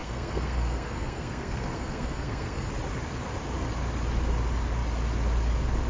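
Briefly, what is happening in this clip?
Wind buffeting the microphone outdoors.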